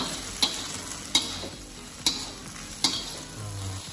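Metal spatula stirring and tossing fried rice vermicelli in a wok, with sharp scrapes and knocks against the pan about every half second to a second, over a steady sizzle of frying.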